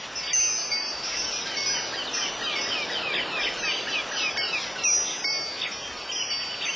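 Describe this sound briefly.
Tinkling wind chimes ringing over a soft ambient bed.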